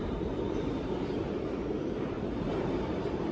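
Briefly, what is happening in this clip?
R160B subway train running into the station and slowing to a stop.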